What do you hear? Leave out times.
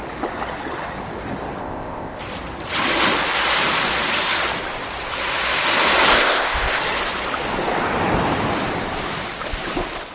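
Small waves on a calm sea washing up a sandy beach: a steady wash of surf.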